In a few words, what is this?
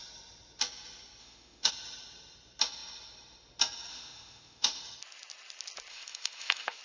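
clock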